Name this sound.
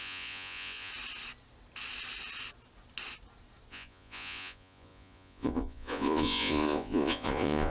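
aerosol spray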